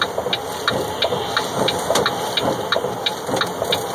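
Truck engine running steadily, heard inside the cab, under a light, regular ticking about three times a second.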